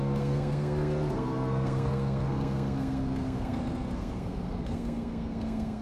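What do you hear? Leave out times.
Ducati Multistrada V4S's V4 engine accelerating through the gears.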